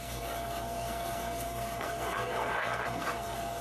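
Cloth rustling and rubbing as a datejime sash is wrapped and pulled around the waist over a yukata, with a brief louder rustle just under three seconds in.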